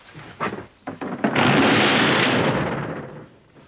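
Clothes being handled: a loud, dense rustle of fabric that starts about one and a half seconds in, lasts nearly two seconds and then dies away, after a few faint rustles.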